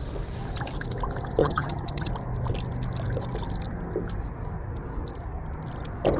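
Water trickling and dripping close by, with a few small plinks of drops, the clearest a little over five and a half seconds in.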